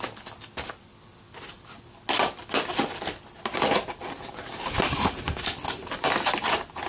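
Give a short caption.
Cardboard phone box and its inserts handled by hand: a few light taps.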